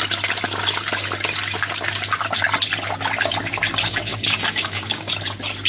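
Drinking water being poured into a clear plastic bottle over lime-salt hard candies: a steady pouring and splashing as the bottle fills, with a steady low hum underneath.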